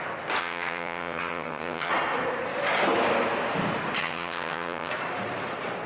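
Ice hockey play: skate blades scraping the ice and sticks and puck knocking, with several sudden thuds and scrapes.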